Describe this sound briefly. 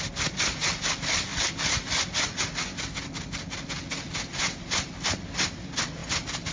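Salt being shaken out over slices of raw fish in a bowl.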